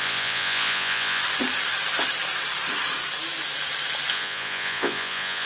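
Water spinach sizzling in a frying pan with hot oil and spice paste as it is stir-fried with a wooden spatula, with a few taps of the spatula against the pan about one and a half, two and four and a half seconds in.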